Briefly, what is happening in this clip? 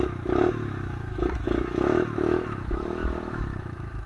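125 cc pit bike's single-cylinder engine being ridden on dirt.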